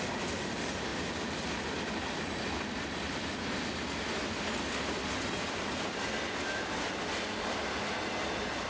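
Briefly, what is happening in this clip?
Freight train rolling past at close range: a loud, steady run of wheels on rails as the cars go by, with no let-up.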